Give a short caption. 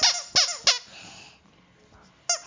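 Squeaky plush snake dog toy squeaking as it is squeezed.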